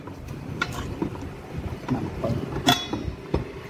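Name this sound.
spoon and bowl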